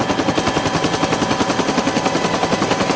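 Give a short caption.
Military helicopter running: rapid rotor blade chop over the turbine, steady and loud.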